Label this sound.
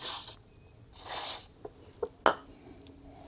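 spray can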